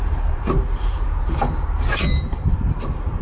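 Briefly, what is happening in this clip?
Metal clunks and knocks from the hand-worked hydraulic valve spools and control linkages of a Kaiser X4 spider excavator, being tested for which move freely and which are seized.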